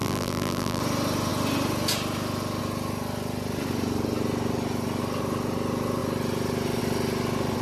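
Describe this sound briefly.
Castle Garden ride-on lawn mower's engine running steadily.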